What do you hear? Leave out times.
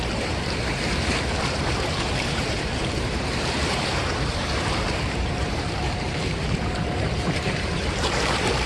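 Steady rush of fast, turbulent river water churning against the rocky bank below a dam outflow, with wind on the microphone.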